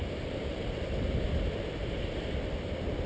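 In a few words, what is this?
wind and surf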